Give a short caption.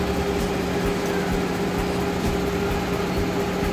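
A steady machine hum at a constant low pitch, unchanging throughout.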